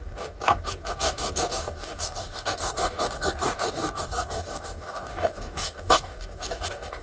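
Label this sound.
plastic wrap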